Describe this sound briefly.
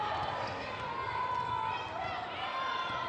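Basketball game: a ball bouncing on the hardwood court as it is dribbled, among players', bench and crowd voices calling out.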